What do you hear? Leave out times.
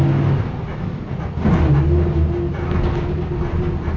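Volksbus 17-210 city bus's diesel engine pulling under way, heard from inside the passenger cabin with road noise.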